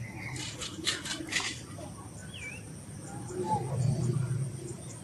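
Outdoor insect drone, a steady high-pitched buzz, with a single short bird chirp about two and a half seconds in and a few brief hissy bursts in the first two seconds.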